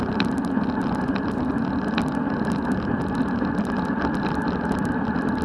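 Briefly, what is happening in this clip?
Steady rumble of wind and road noise on a camera riding along on a bicycle, with faint scattered clicks.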